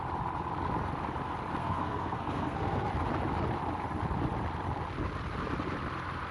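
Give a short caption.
Steady running noise of a motorbike ride on a road: engine running evenly under road and wind noise.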